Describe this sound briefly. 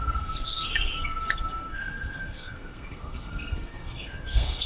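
Birds calling.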